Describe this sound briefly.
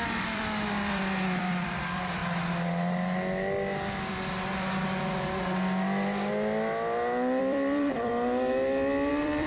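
2019 BMW S1000RR's inline-four engine through an Akrapovic exhaust, revving up and easing off several times at track speed, its pitch rising and falling, with wind rushing over the microphone.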